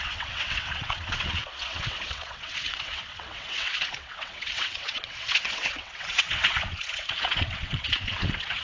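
Hikers' legs and boots splashing and sloshing through shallow river water as they wade, with low gusts of wind buffeting the microphone. The sound stops abruptly near the end.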